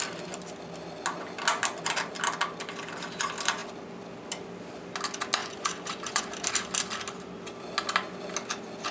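Allen key clicking and ticking against metal set screws as they are tightened into a ravioli machine's face plate. The clicks come in irregular clusters over a faint steady hum.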